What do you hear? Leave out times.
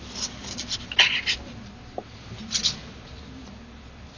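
Pen scratching across paper in short, irregular strokes while writing large cursive letters.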